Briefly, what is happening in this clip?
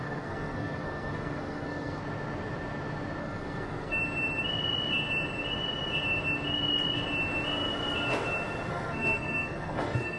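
A Fuzhou Metro Line 4 train stands at a station, its electrical equipment humming steadily at a few fixed pitches.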